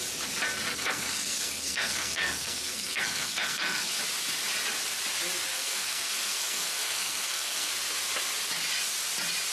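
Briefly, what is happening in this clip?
A steady, loud hiss.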